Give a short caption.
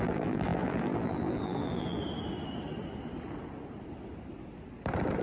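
Fireworks salute going off.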